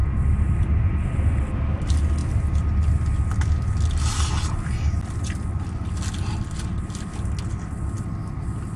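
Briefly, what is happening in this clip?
Fried chicken being bitten and chewed, with small crunches and plastic-glove rustles, over a steady low rumble of an idling truck engine.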